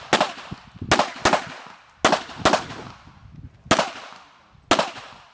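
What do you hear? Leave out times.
Pistol shots fired in a string.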